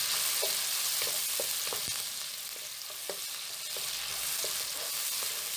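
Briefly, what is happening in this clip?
Wet tomato and onion masala sizzling in hot oil in a wok while a wooden spatula stirs it, with light knocks of the spatula against the pan now and then.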